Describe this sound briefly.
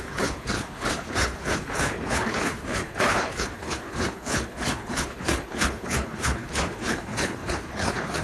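Small belt-driven jaw crusher running, its jaw and flywheels making a fast, even rhythm of knocks, with rocks grinding and cracking as they are fed between the jaws and crushed.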